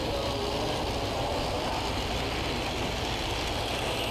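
Model diesel locomotive running along its track: a steady running noise of the motor and wheels on the rails, over a low continuous hum.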